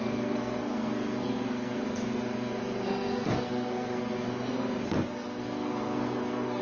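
Steady mechanical hum of a running appliance or fan, with two sharp knocks about three and a half and five seconds in.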